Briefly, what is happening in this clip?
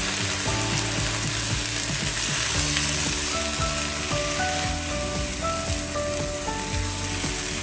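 Green beans, onion and crab sticks sizzling steadily as they sauté in a hot stainless steel wok.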